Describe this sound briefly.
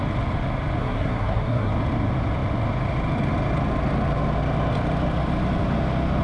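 Motorcycle engine running at a steady speed while riding, with steady road and wind noise.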